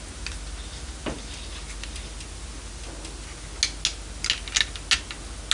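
Hex key turning a small retaining bolt down into a paintball marker's regulator housing: a quiet stretch, then a run of about seven sharp metal clicks in the last two seconds as the key works and knocks against the body.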